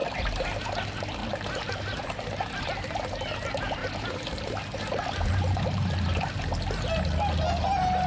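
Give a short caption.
Water trickling steadily into a small pond, with many short bird chirps and twittering calls throughout.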